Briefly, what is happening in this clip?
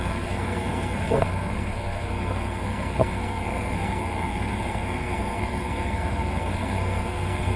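Can-Am Outlander 1000 XT-P ATV's V-twin engine idling steadily, with a few short knocks now and then.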